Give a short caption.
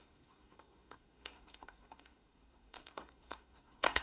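Hand-handled packaging of a Surface Pro Type Cover rustling and crinkling as the box is worked open, with scattered small clicks and scrapes.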